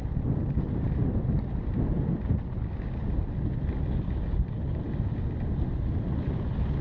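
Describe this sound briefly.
Wind buffeting the microphone of a mountain bike's on-board camera as the bike rolls along a dirt trail, a steady low rumble with trail and tyre noise mixed in.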